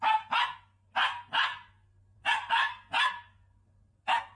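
A dog barking repeatedly: about nine short barks, mostly in quick pairs, with brief pauses between the pairs.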